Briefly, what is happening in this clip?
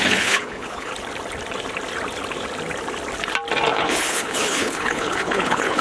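Thick chicken curry bubbling and sizzling steadily in a large cooking pot, a crackling hiss as the masala cooks down. The oil separating out of the masala is the sign that the chicken is almost done.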